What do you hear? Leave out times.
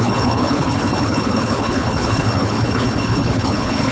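Steady low rumble and hiss of background noise, with a few faint, steady high-pitched tones over it.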